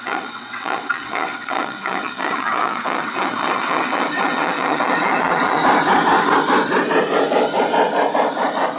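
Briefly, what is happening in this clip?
Gauge 1 model trains running on a garden railway.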